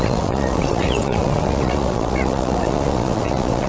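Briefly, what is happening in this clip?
Outdoor ambience in a lull of a warning-siren test: a steady low background rumble with birds calling and chirping throughout.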